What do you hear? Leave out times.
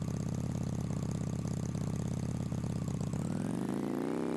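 An engine running steadily.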